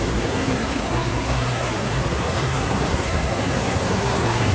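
Indoor water park ambience: a steady, even rush of running and splashing water, with no distinct events.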